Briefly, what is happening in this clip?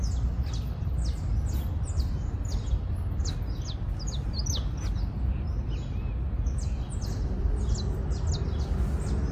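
Songbirds chirping in a tree: a fast, continuous stream of short high chirps, over a steady low rumble.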